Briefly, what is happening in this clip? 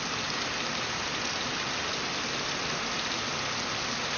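Heavy rain falling steadily: an even, dense hiss of rain on surfaces.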